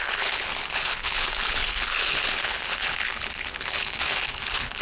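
Clear plastic packaging crinkling continuously as a packet of bagged diamond-painting rhinestone drills is gripped and lifted.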